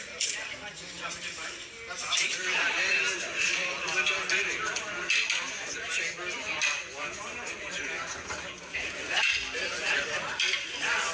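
Wooden escrima sticks clacking together in sharp, irregular strikes, about eight or nine through the stretch, the loudest about nine and a half seconds in, over a background murmur of voices in a large room.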